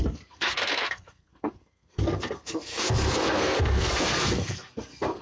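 Rustling and crinkling of a plastic carrier bag being rummaged through for a saucepan, with a few dull knocks. The rustling starts about one and a half seconds in and lasts about three seconds.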